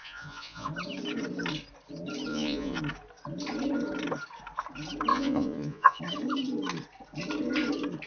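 Domestic pigeon cooing over and over: six low, rolling coos, each just under a second long and a little over a second apart.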